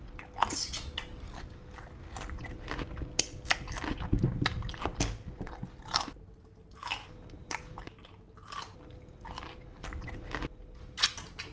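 A person chewing food loudly with the mouth open: an irregular run of wet smacks and crunches.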